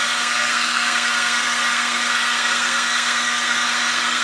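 Electric heat gun running steadily: the rush of its fan blowing hot air over a steady motor hum. It is heating the end of an RC drive shaft to expand the pin hole before a new cross pin is pressed in.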